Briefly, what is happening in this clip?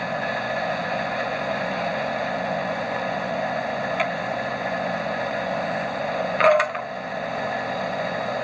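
John Deere 17ZTS mini excavator's diesel engine running steadily under hydraulic load as the boom and bucket are worked, with several sharp clunks along the way.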